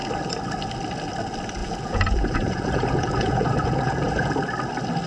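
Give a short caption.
Scuba breathing heard underwater through a GoPro housing.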